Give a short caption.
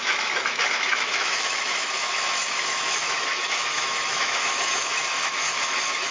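Metal lathe running with its chuck spinning, the tool turning a cast brass piston blank.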